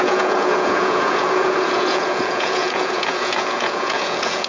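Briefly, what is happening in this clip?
Chairlift bottom-station machinery running with a steady multi-tone hum that fades as the chair climbs away.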